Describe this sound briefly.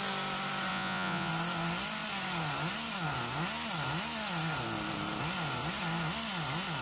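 Small two-stroke nitro glow engine of an RC car running, its pitch rising and falling over and over.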